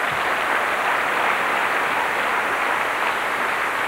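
Tennis crowd applauding after a point: an even, steady clatter of many hands clapping.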